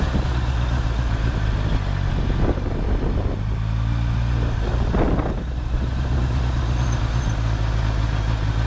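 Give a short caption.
Sport motorcycle engine running at low road speed, heard from the bike itself.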